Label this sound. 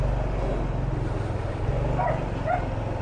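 motorcycle engine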